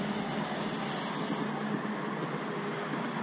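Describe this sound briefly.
Steady outdoor background noise with a low rumble and hiss, like distant road traffic.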